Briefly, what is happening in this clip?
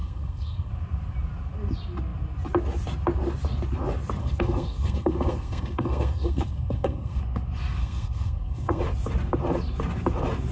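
Thin wooden rolling pin rolling and rubbing over dough on a round wooden board, with sharp wooden clicks and knocks now and then, about eight in all.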